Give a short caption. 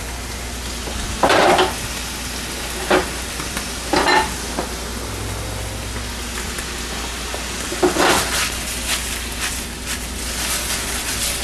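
Chicken pieces in soy sauce sizzling steadily in a stainless steel frying pan over a gas flame, with a few sharp knocks of the pan.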